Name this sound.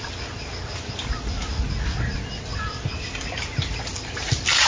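water pouring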